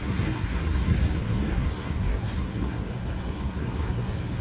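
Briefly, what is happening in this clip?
Outdoor ambience: a steady low rumble.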